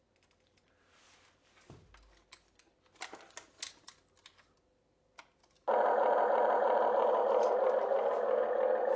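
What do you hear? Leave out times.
Simulated excavator diesel engine sound from the model's built-in sound module, played through its small speaker.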